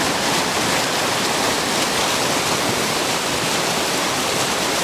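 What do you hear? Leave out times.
Mountain river running fast: a steady, loud rush of water with no change from start to end.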